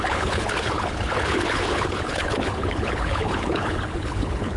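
Water sloshing and splashing at the surface, with irregular small splashes, over the steady low hum of the boat's engine idling.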